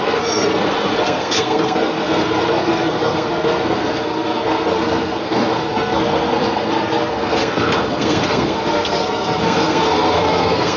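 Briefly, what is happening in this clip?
Panel truck's engine running steadily at light throttle, heard from inside the cab, with a few faint clicks and rattles over it.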